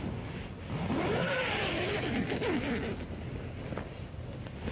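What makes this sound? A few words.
zipper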